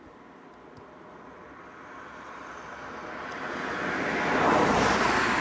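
A vehicle approaching: a rushing noise that swells steadily over about five seconds and is loudest near the end.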